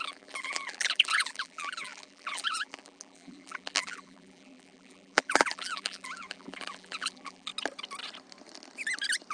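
High-pitched, chipmunk-like chatter of voices, sped up as in a time-lapse, with a few sharp clicks in the middle.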